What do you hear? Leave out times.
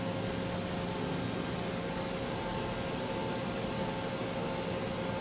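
HNK HB-130 CNC boring mill running as its 5.1-inch boring spindle feeds out of the headstock: a steady hissing machine noise with faint steady tones.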